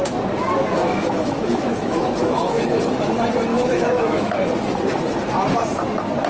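Kitchen knife chopping red onion on a wooden cutting board: sharp knife strikes, a few early on and then a quick run of louder strikes in the last two seconds, over a background of people chattering.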